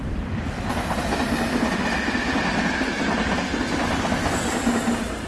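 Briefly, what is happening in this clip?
Train led by an E.464 electric locomotive passing at speed over the station's switches: wheels clattering over the points with a thin squeal.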